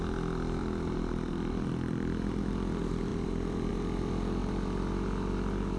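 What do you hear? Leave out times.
Suzuki Satria F150 Fi's single-cylinder four-stroke engine pulling steadily under load up a steep climb.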